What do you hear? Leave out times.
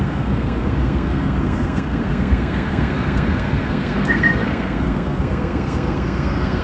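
City bus in motion, heard from inside the cabin: a steady low engine drone with road noise.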